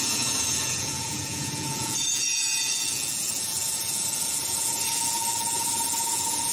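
HS1300 plastic film slitter rewinder running, slitting film with its pneumatic circular knives: a steady mechanical running noise with a steady whine. About one and a half seconds in, a louder high-pitched whine rises over it for under a second.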